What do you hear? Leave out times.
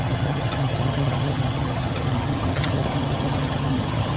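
A steady low background hum with a few scattered clicks from the computer's mouse and keyboard as the drawing is worked.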